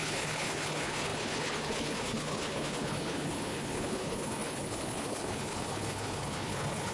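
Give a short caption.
KAI passenger train's wheels running over a steel truss bridge.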